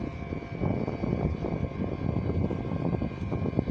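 A steady mechanical hum with a thin high whine, like an idling electric train's equipment, over uneven low rumbling that comes and goes.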